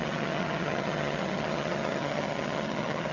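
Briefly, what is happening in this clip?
Yanmar four-cylinder turbocharged diesel engine of a 40 kW generator set running steadily with an even hum.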